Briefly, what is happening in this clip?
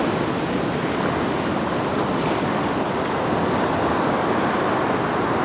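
Ocean surf: a large wave breaking and its wash rushing across a flat rock shelf.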